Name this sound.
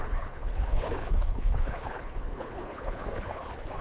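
sea waves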